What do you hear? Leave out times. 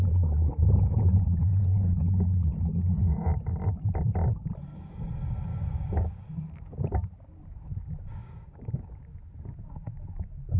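Scuba diver breathing through a regulator, heard underwater through the camera housing: a short hiss as each breath is drawn.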